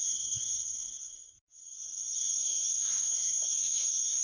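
Dense chorus of forest insects buzzing steadily in several high-pitched bands. It fades out to silence for a moment about one and a half seconds in, then fades back in.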